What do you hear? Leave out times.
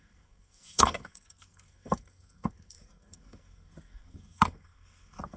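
Rough stones being set by hand onto a dry-stone wall.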